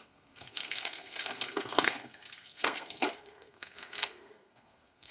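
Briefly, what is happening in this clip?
Foil wrapper of a trading-card booster pack crinkling in the hands, in several irregular bursts with short pauses between.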